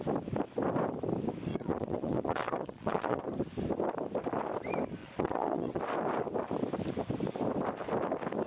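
Wind buffeting the camera's microphone: a loud, gusty rumble that swells and dips every fraction of a second.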